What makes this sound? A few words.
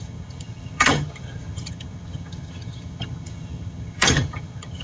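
pry bar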